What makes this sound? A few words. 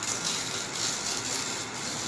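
paper tearing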